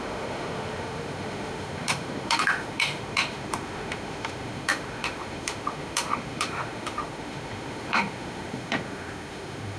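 A spoon knocking and scraping against the rim and inside of a bowl in an irregular run of sharp clicks, starting about two seconds in, as thick ground coconut paste is scraped out of the bowl into a pot.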